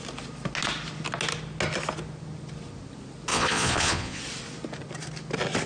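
Plastic dog-treat pouches crinkling and clicking as they are handled and lifted out of a cardboard box. A louder rustle with a soft thump comes about four seconds in.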